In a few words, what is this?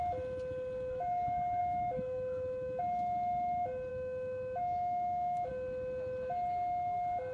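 level crossing alarm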